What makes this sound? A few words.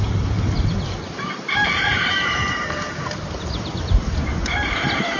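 rooster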